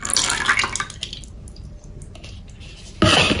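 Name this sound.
liquid splashing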